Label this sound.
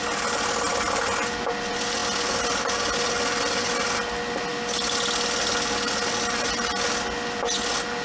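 sanding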